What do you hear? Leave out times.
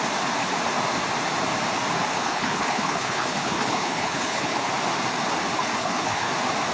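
Small waterfall pouring over a rock ledge into a shallow pool: a steady rush of falling water.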